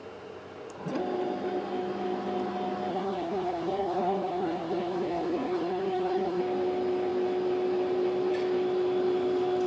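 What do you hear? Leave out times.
Stepper motors of a 3018 desktop CNC router driving an axis at a steady jog, with a steady whine.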